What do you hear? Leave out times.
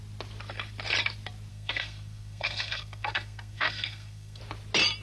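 Scattered knocks, clinks and clunks as a brick kitchen stove is worked and lit with embers, over a steady low hum.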